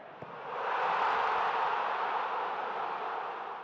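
A loud rushing noise with no pitch to it. It swells about a second in and slowly fades toward the end.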